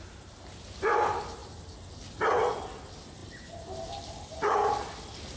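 A dog barking three times, single barks one to two seconds apart.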